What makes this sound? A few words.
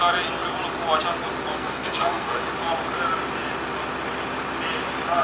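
fire engine siren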